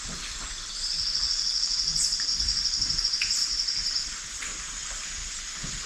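Rainforest ambience: a steady high chorus of insects, joined from about a second in by a loud, rapid, high-pitched pulsing trill held at one pitch for about three seconds, with a few short chirps here and there.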